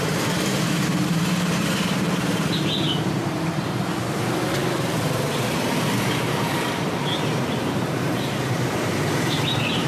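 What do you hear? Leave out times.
Steady background hum of street traffic.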